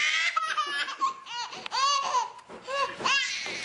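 A baby's laughing fit: a string of high-pitched laughs in about five bursts with short gaps between.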